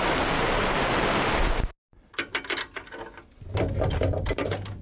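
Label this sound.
rain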